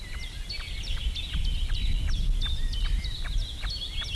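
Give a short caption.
Dense chorus of small songbirds chirping and trilling over a steady hiss.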